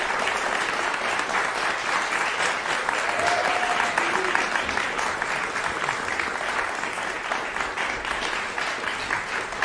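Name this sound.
audience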